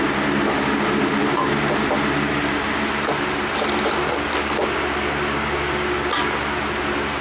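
Sharp clicks and light clatter of LEGO plastic bricks as a hand-built LEGO garbage truck is handled, a string of them in the middle and one more later, over a steady background hum.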